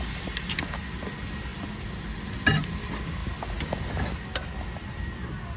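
A few light metallic clicks just under half a second in, a louder clack near the middle and another click later, over a low steady outdoor rumble: small metal parts and tools being handled.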